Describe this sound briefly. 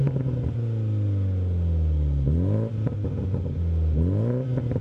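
2020 BMW Z4 (G29) two-litre four-cylinder engine revved repeatedly with the car standing still.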